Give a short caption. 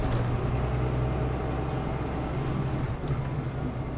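Interior running sound of a Mitsubishi KK-MK23HJ medium-size city bus.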